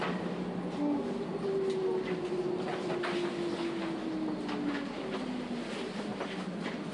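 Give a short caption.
Docklands Light Railway train running on electric traction, its motors giving a steady whine.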